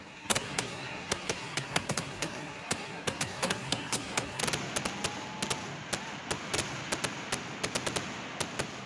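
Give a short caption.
Fireworks display.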